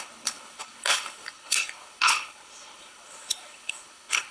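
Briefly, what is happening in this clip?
Small screwdriver clicking and ticking on the screws that hold a Lenovo V110 laptop's internal battery, in irregular sharp clicks with pauses between them.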